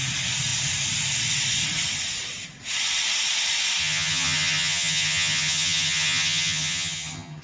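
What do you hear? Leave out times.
A 300 W CO2 laser cutting machine cutting 1.2 mm stainless steel sheet. It makes a steady hiss at the cutting head, with a low hum beneath.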